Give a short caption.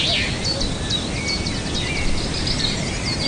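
Several songbirds singing at once, overlapping chirps, warbles and fast trills, over a faint steady background hiss.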